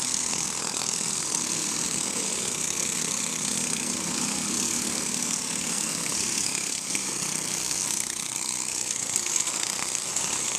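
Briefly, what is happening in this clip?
Several microstock race cars' small engines running hard as the pack laps a short oval, their pitch rising and falling as the cars pass and go round.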